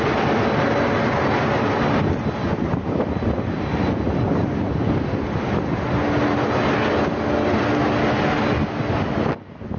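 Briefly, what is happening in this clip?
Wind buffeting the microphone in gusts, with sharp brief dropouts a few times, over a faint steady mechanical hum.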